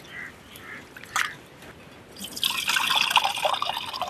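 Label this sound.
pouring water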